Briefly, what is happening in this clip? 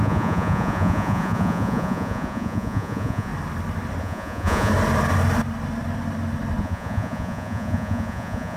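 Yamaha HPDI V6 two-stroke outboard running steadily at about 1300 rpm with its cowling off.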